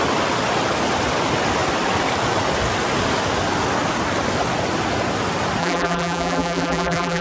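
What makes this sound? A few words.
river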